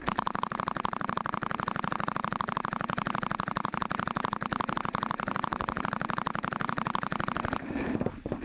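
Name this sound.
paintball gun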